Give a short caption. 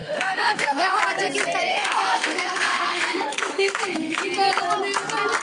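A crowd of boys shouting and chanting together, with many hands clapping.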